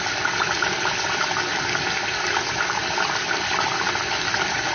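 Beef cooking in butter and olive oil in a stainless steel saucepan, giving a steady sizzling and bubbling with fine crackles.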